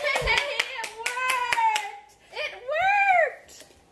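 Hands clapping in a quick run of sharp claps, mixed with excited voices. About three seconds in comes one long exclamation that rises and falls in pitch.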